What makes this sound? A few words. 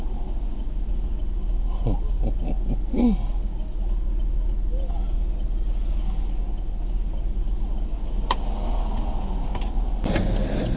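traffic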